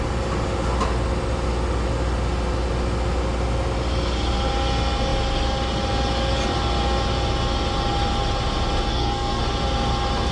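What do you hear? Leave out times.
Diesel truck engine, likely the 7.3-litre diesel of a 1999 Ford F-550 work truck, running steadily with a deep rumble.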